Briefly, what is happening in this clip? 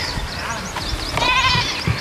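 Small birds chirping in short falling notes.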